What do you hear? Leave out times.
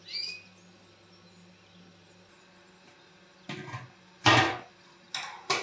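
Clanks and knocks of metal kitchenware being handled: a large aluminium pot and a metal sieve.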